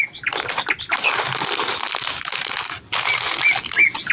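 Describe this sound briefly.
Thin plastic snack wrappers crinkling as they are handled and squeezed, in bursts with short pauses between, with a few short high chirps here and there.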